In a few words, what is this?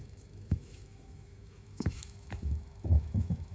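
cat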